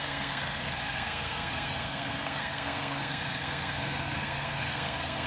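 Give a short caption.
Farm tractor engine running hard at a steady speed while pulling a weight-transfer sled: an even, unbroken drone that does not change in pitch or loudness.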